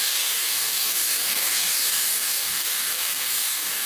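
Loud, steady hiss of a high-pressure jet, starting abruptly, with no low rumble under it.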